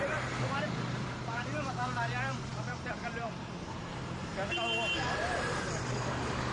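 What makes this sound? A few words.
voices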